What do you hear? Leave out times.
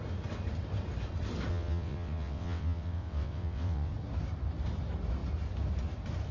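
Freight train of open-top gondola cars rolling past: a steady low rumble with irregular clicks and knocks from the wheels on the rails.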